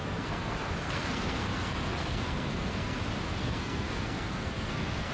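Rough, swirling seawater washing and surging, with wind rumbling on the microphone; the hiss of the water grows louder about a second in.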